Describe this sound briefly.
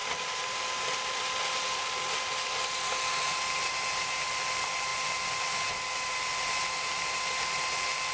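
Electric drill driving the perforated drum of a WK250 walnut washing machine.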